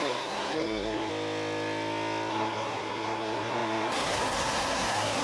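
Car engines held at high revs during burnouts, in quick cuts from one car to the next: first a wavering, bouncing pitch, then a steady high note, then a rougher, noisier stretch near the end.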